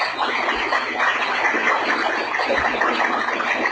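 Audience applauding steadily, a dense crackle of many hands clapping.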